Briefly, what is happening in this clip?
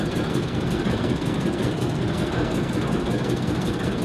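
Two ALCO diesel switcher locomotives, an S7 and an S4, each with a six-cylinder turbocharged 539 engine, idling steadily.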